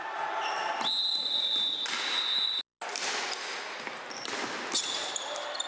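Live game sound of indoor ball hockey on a wooden gym floor: sneakers squeaking, with high drawn-out squeals, knocks of sticks and ball, and indistinct players' voices, all echoing in the hall. The sound cuts out for a split second just before three seconds in, at an edit.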